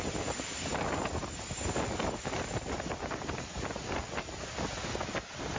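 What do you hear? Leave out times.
Hurricane-force wind gusting and buffeting the microphone in surges, with driving rain.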